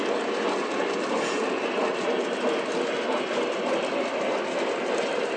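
Several three-rail model trains running slowly at the same time: a steady whir and rumble of their electric motors and wheels rolling on metal track.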